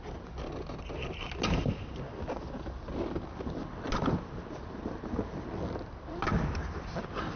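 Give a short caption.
Rear seat of an E36 BMW M3 being lifted and pulled out of the car: four sharp knocks and clunks of the seat against the body.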